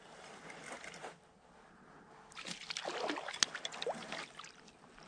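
A hooked smallmouth bass thrashing and splashing at the water's surface beside a canoe as it is reeled in; the splashing starts about halfway through and lasts about two seconds.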